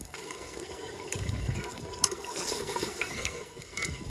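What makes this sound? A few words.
cooking pot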